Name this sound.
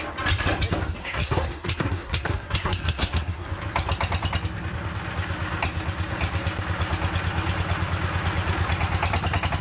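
diesel engine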